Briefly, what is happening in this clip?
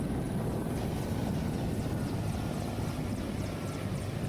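Mi-35 military helicopter running on the ground: a steady, loud rotor and turbine noise with a faint high whine over it.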